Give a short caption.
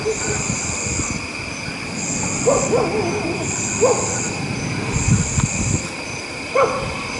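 Night-time outdoor chorus.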